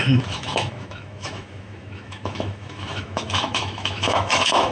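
Handling noise from a ceiling fan's canopy cover and downrod being fitted by hand: scattered light knocks and clicks, a sharp one at the start and a cluster of sharper clicks about four and a half seconds in.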